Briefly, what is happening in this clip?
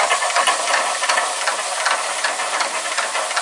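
Doll 365/1 twin-cylinder live-steam model engine running, with a fast, even mechanical clatter and steam hiss.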